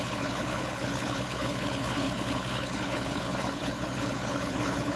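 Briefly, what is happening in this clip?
The diesel engines of a Massey Ferguson 240 and a New Holland Ghazi tractor running hard and steady under full load, chained back to back in a tug-of-war. The engine note stays at an even pitch throughout.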